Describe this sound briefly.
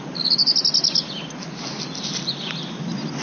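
Fishing reel's drag giving two short bursts of rapid ticking as a hooked carp takes line, over a low steady background noise.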